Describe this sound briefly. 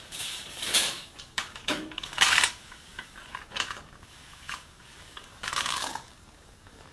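A hand brush sweeping broken plaster and concrete rubble onto a shovel across a concrete floor: irregular gritty scraping strokes with small stones rattling.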